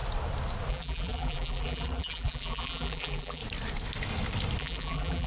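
Camping gear being packed up: scattered small clicks and clinks at irregular intervals over a low rumble.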